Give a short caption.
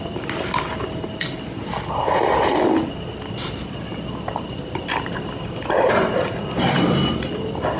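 Close-miked mukbang eating of braised pig colon and cucumber salad.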